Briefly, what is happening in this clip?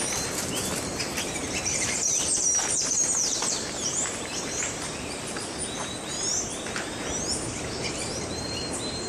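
Birds chirping and calling in the trees: many short, high, sweeping notes throughout.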